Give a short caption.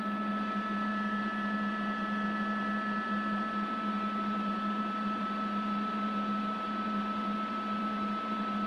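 Steady drone of a news helicopter heard through its cabin microphone: an unchanging low hum with several steady high tones over a hiss.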